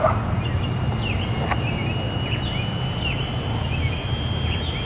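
Outdoor ambience: small birds chirping in short falling calls over a steady low background hum, with a thin steady high whine from about a second in and a brief louder sound right at the start.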